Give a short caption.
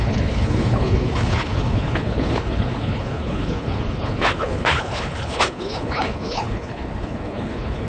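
A child's faint voice and a few sharp knocks over outdoor background noise.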